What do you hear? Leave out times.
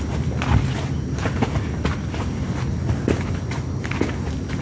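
Grulla gelding walking through deep dry fallen leaves, hooves crunching and rustling in an uneven rhythm.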